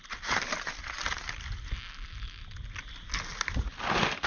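Dry fallen leaves crackling and rustling as a hand digs through leaf litter, with a louder burst of crunching near the end.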